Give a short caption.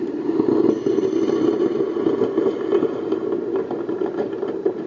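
Ninja single-serve coffee maker starting a brew.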